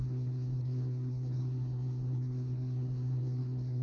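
Cessna 208 Grand Caravan EX's Pratt & Whitney PT6A-140 turboprop and propeller in a steady climb: a constant low drone with a strong steady hum, heard through the cockpit's intercom audio feed.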